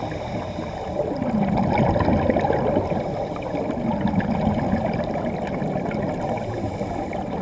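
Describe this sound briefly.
Underwater bubbling and gurgling of escaping air from divers' helmets and breathing gear, heard muffled underwater, a steady low rush that swells louder now and then.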